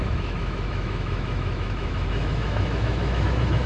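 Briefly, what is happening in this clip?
Chevrolet Silverado dually pickup's engine running as the truck pulls slowly forward with a fifth-wheel toy hauler hitched behind. The sound grows gradually louder.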